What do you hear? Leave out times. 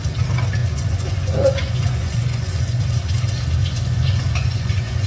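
Whole spices frying in hot oil in a pan, a steady light sizzle, with a few light clicks.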